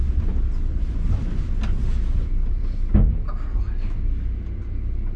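Tour coach's diesel engine running at low speed as the coach is manoeuvred into the tight rail wagon, with a sharp knock about two and a half seconds in.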